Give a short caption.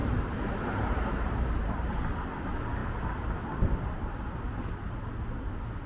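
Street traffic at a city intersection.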